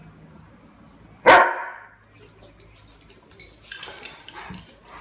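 A Doberman barks once, loudly, about one and a half seconds in. Near the end come a quick run of clicks and scuffles as the dogs move about on the tile floor.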